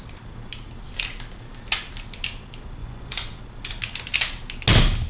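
A handgun being loaded through a feeding malfunction: scattered light metallic clicks and rattles of handling, then one sharp, loud metal clack about four and a half seconds in.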